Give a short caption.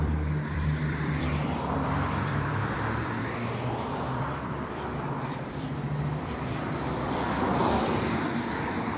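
Road traffic.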